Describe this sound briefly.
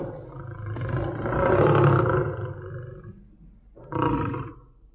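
Tiger roaring.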